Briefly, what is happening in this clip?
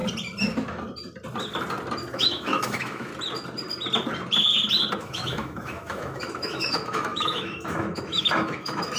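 Many domestic canaries in wire cages chirping with short call notes that overlap throughout, with scattered light clicks and wing flutters as they hop about.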